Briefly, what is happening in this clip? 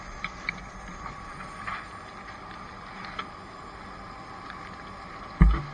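Fire engine running steadily at the scene, a low rumble under scattered light clicks and knocks of equipment being handled at a hose compartment.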